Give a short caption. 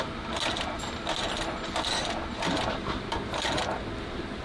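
Industrial post-bed sewing machine stitching slowly through thick leather binding, its needle and mechanism giving short, irregular clacks.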